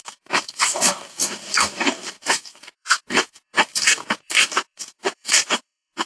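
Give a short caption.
Fingers mixing rice with fish curry on a plate: an irregular run of short, wet squishing sounds and clicks.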